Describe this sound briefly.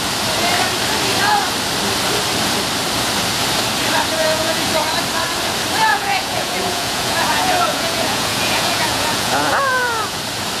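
Waterfall pouring down a rock chute in a steady, dense rush of water.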